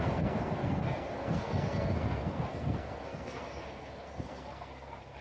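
Steam-hauled train running past on the line: the rumble of the carriages and their wheels on the rails, with irregular heavy beats, fading steadily from about two and a half seconds in as the train draws away.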